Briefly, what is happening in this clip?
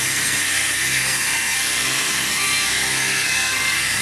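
Double-spindle multi-blade ripsaw with 355 mm circular blades running and ripping a timber into boards.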